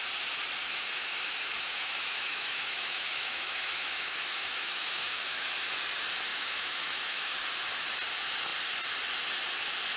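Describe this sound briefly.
Plasma cutter with an IPT-60 torch cutting through metal plate: a loud, steady hiss of the plasma arc and its compressed-air jet, starting abruptly as the arc strikes.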